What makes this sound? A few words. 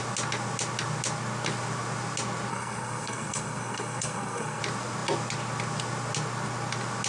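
stylus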